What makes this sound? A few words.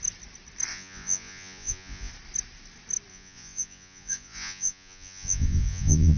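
insect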